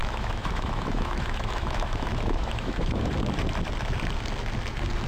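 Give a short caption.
Scania 164 heavy-haulage tractor unit's V8 engine hauling a loaded multi-axle low-loader slowly round a bend, heard as a steady low rumble under dense crackling noise.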